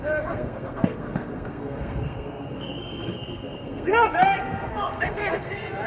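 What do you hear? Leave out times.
Distant, overlapping voices of players talking and calling across an open field.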